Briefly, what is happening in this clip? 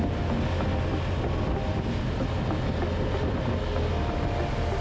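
Large BMW GS adventure motorcycles riding in a group, heard from a moving bike.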